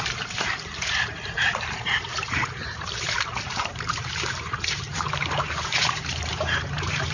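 Water splashing and sloshing in a plastic tub as a dog sitting in it moves about, in quick irregular splashes. The sound cuts off abruptly near the end.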